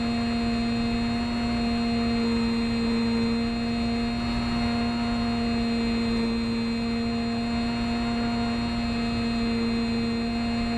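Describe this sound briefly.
Small electric motor and propeller of a HobbyZone Champ RC plane buzzing at a steady pitch in flight, heard from a camera mounted on the plane, over a rushing hiss of wind on the microphone.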